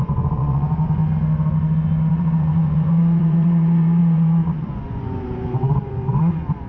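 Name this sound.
snowmobile engine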